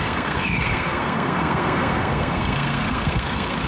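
Steady road traffic noise with a faint brief high chirp about a second in.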